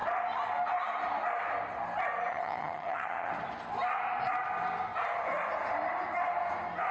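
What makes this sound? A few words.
dog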